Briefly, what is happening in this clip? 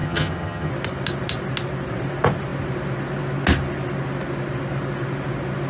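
Poker chips clicking together as they are picked up, sorted and stacked by hand.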